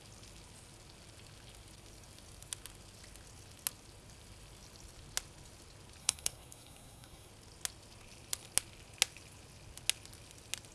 Sound effects > Natural elements and explosions
Carbón de asado - Barbeque charcoal
Ambient sounds from a traditional paraguayan barbeque, burning charcoal.